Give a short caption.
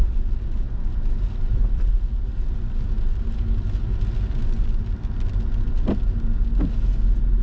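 Inside a car driving on a wet road: a steady low rumble of tyre and road noise.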